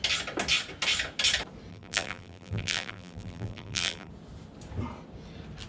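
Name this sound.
ratchet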